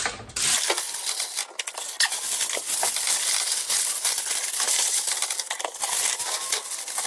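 Aluminum foil crinkling and crackling as it is folded and crimped around a rack of ribs on a baking sheet, with one sharper click about two seconds in.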